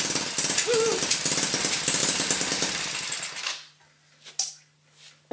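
Small petrol engine on a homebuilt ultralight car running loudly with a fast, even beat, then cutting off about three and a half seconds in. After it stops, only a faint low hum and a couple of light clicks remain.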